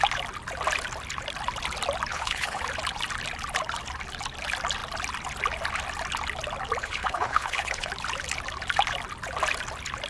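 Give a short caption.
A thin stream of water trickling and splashing down between rocks into shallow water, a steady patter of small splashes.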